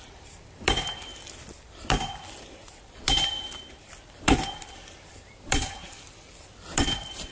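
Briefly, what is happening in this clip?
Axe chopping into the trunk of a standing pine tree, cutting the felling notch.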